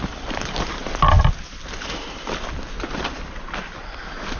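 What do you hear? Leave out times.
Footsteps crunching and brush and branches swishing and snapping as a hiker pushes through undergrowth to get around a fallen-tree blowdown.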